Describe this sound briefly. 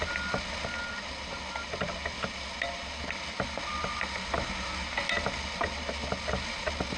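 Flight variometer sounding its climb tone.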